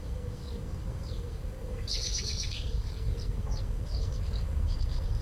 Chapel Fields, Helperthorpe, Malton, UK - approaching thunderstorm ...
approaching thunderstorm ... mics through pre-amp in SASS ... background noise ... traffic ... bird calls ... wood pigeon ... house sparrow ... tree sparrow ... house martin ... starling ... collared dove ... swift ...